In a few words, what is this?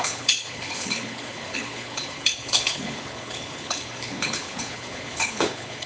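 cutlery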